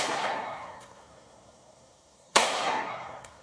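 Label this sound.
pistol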